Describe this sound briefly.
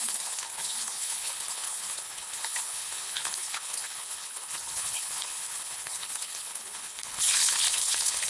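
Gram-flour-battered cauliflower pakoras sizzling and crackling as they deep-fry in hot oil, with a steady hiss and many small pops.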